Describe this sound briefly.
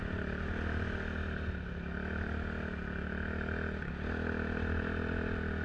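2008 Yamaha YZ450F's single-cylinder four-stroke engine running under way through sand, its pitch rising and falling with the throttle, heard from a helmet-mounted camera with wind noise.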